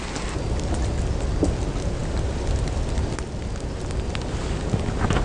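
Oil, salt and charred potato peels sizzling in a carbon-steel pan over a wood-fired camp stove, a steady hiss with scattered crackles from the fire. The pan is being seasoned, burning in its first patina layer.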